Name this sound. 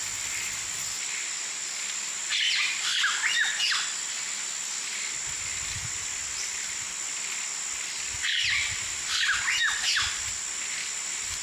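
bird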